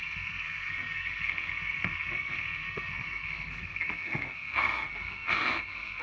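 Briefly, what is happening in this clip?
Two fidget spinners whirring steadily on their ball bearings as they spin freely on a metal rod.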